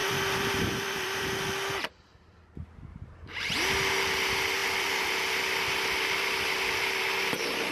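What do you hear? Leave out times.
Cordless drill driving a titanium-coated step drill bit into a painted metal housing.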